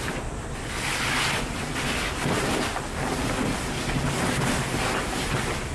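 A large rain-wet fabric camping tarp rustling and swishing as it is gathered up, lifted and shaken out, in repeated swells of fabric noise.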